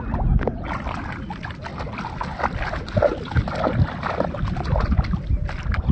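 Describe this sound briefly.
Feet wading through shallow muddy water, with irregular sloshes and splashes.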